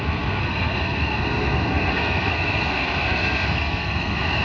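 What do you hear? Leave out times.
Airbus A330-323's twin Pratt & Whitney PW4168A turbofans at takeoff power during the takeoff roll.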